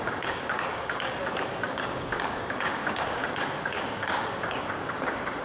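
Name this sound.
table tennis ball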